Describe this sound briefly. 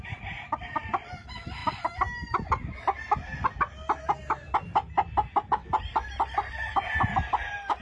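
Gamefowl roosters crowing repeatedly over rapid, steady clucking.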